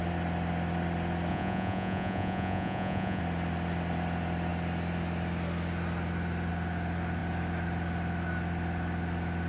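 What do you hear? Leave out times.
Light touring aircraft's engine and propeller droning steadily in cruise, at an unchanging pitch.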